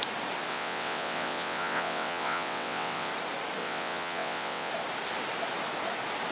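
Shallow river water flowing steadily, under a continuous high-pitched insect drone from the surrounding tropical forest.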